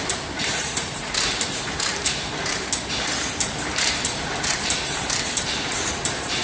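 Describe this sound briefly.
Restored 10 horsepower Lambert stationary gas engine running, its flywheel turning, with a busy mechanical clatter of clicks from its moving parts.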